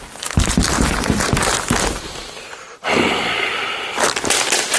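Scattered footsteps and light knocks at first. About three seconds in they cut off sharply, giving way to a low steady hiss with a few more clicks near the end.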